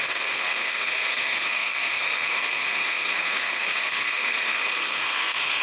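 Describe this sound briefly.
Vibrating sieve machine running: a steady mechanical hum and hiss with a constant high whine while powder is shaken across its screen.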